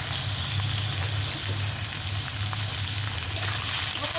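Shelled jhinuk (oyster) meat sizzling as it fries in hot mustard oil with chopped onion in a wok, with small clicks of a metal spatula. The sizzle grows louder near the end as the pieces are stirred.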